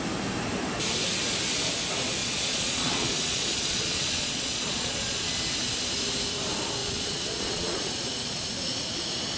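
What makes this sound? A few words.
electric train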